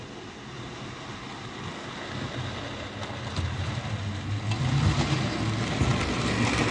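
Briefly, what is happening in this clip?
Model passenger train rolling along the layout track.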